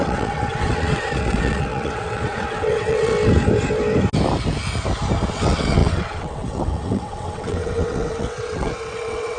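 Huina RC dump truck's electric drive motor and gearbox whining as it drives, with steady tones over a rough mechanical noise. The sound cuts out for an instant a little over three and a half seconds in.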